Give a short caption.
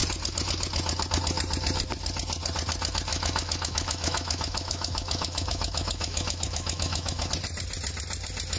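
Engine idling steadily with a fast, even chug.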